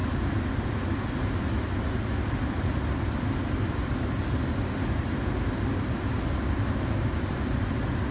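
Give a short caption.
Bangladesh Railway intercity passenger coaches rolling past on the track, a steady deep rumble throughout.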